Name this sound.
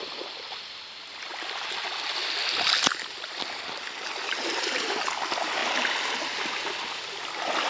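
sea waves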